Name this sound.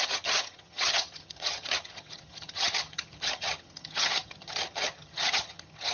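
puzzle cube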